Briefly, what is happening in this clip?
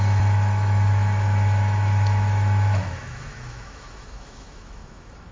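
Small benchtop lathe motor running steadily, a low hum with a thin whine and hiss, while the spinning wooden handle is hand-sanded with sandpaper.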